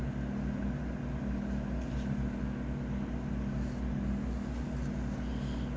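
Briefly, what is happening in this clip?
Steady low hum with a light hiss, with a few faint rustles of T-shirt fabric being handled.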